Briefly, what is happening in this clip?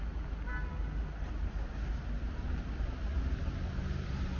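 Road traffic on a city street.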